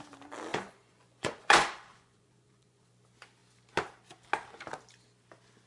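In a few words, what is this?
baby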